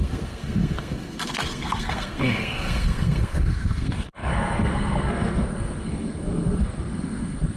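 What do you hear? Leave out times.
Wind buffeting an action camera's microphone: an uneven low rumble that goes on and on.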